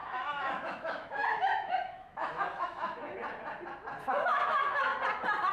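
People laughing: chuckling and snickering that dies down around the middle and comes back louder about four and a half seconds in.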